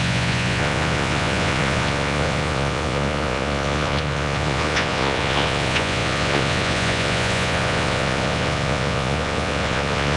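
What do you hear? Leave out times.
Diesel engine of a working tracked excavator running at steady revs, a constant low hum.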